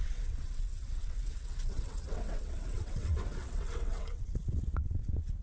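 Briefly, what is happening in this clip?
Water gushing from a hose and splashing onto the ground, with a steady low rumble underneath.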